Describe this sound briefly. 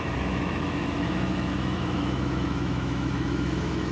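Heavy diesel engine of logging equipment running steadily under work.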